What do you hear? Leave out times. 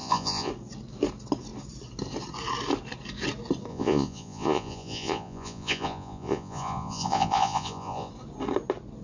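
Fired terracotta clay pot being bitten and chewed: many sharp, separate crunches and crackles of baked clay breaking between the teeth.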